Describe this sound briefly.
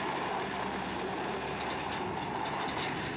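Bobcat S590 skid steer loader's diesel engine running steadily as the machine drives and works its bucket.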